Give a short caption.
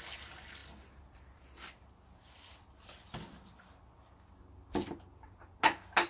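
Water splashing and running as plastic cat litter boxes are rinsed out.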